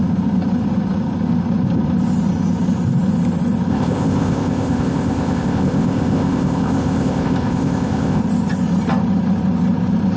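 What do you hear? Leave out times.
Truck engine running steadily to power a truck-mounted hydraulic crane as it lifts and swings a concrete sewer ring off the flatbed.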